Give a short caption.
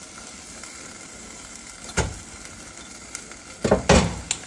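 Granulated sugar pouring from a glass measuring cup into a pot, a soft hiss.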